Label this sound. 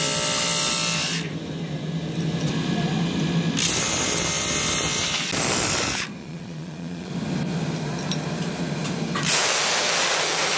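grinder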